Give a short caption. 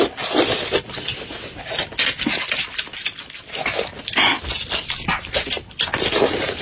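Close-miked eating: noodles slurped and bamboo shoots peeled, bitten and chewed, an irregular run of small wet clicks and smacks.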